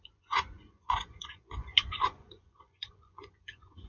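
Close-up chewing of crisp green mango slices: a string of irregular wet crunches with short gaps between bites.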